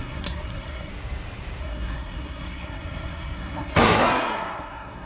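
A single shot from a stainless Bond Arms two-shot derringer chambered in .327 Federal, about four seconds in, with a long echo trailing off the indoor range walls. A sharp click comes about half a second in, over a steady low rumble.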